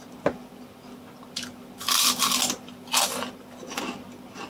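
Close-up crunching and chewing of crisp food by someone eating, with a cluster of loud crunches about two seconds in and another just after three seconds.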